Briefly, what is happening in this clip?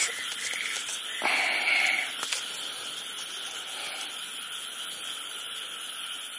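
An animal calling at night.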